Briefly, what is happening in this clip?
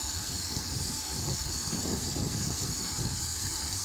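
GWR 5600-class 0-6-2 tank locomotive standing in steam, letting off a steady loud hiss of escaping steam.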